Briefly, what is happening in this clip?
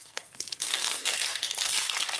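Plastic foil wrapper of a Panini Prizm basketball card pack crinkling as it is handled and torn open by hand.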